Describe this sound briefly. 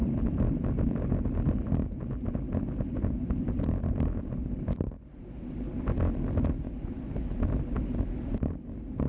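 Wind buffeting the microphone of a GoPro Hero Session mounted on a moving road bike, mixed with road rumble from the bike's vibration.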